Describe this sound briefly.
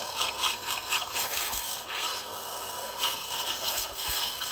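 Compressed air hissing from an air-hose blow-gun nozzle, blown into a stopped-up muffler pipe.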